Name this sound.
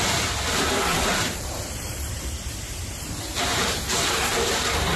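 water spray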